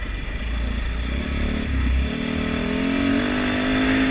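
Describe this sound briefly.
Dirt bike engine running under way, its note rising and falling over and over as the rider works the throttle through the gears.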